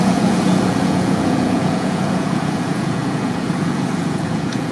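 Steady low background rumble with no distinct events, ending with two faint ticks.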